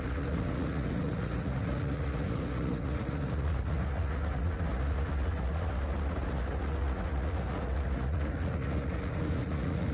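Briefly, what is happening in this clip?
Ultralight aircraft engine and propeller running steadily at one pitch, over a heavy low rumble.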